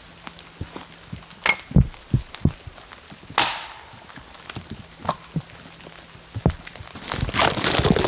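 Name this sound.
hand saw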